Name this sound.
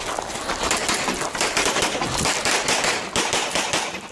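pistol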